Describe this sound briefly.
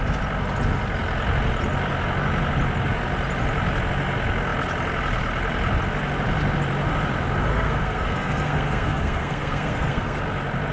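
Off-road jeep driving along a rutted dirt track, heard from on board: its engine runs steadily the whole way with no break.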